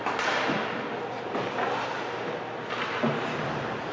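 Ice hockey play: skates scraping and carving across the ice, with several sudden louder scrapes or stick-and-puck hits that ring out briefly in the rink.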